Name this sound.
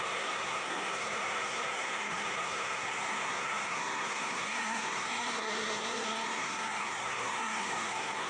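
vacuum cleaner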